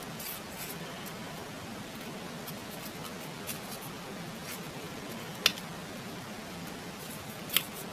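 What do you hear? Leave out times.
Origami paper crinkling and rustling as fingers crease and tuck the folds of a paper star, with a few sharp ticks.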